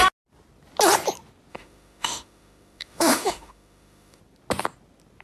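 Two loud sneezes about two seconds apart, each a sudden burst that drops in pitch, with a few faint breaths or clicks between.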